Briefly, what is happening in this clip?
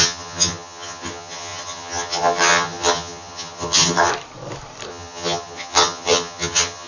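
K'nex plastic rods and connectors clicking and snapping as pieces are fitted onto the model, in irregular single clicks.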